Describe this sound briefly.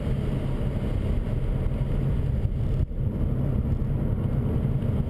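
In-cabin sound of a BMW 540's V8 cruising steadily on a wet road: a constant low engine drone mixed with road and tyre noise.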